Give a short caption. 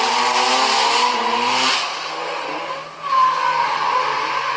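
Mazda RX-7 FD's rotary engine revving up and down repeatedly while the car drifts, with tyre squeal.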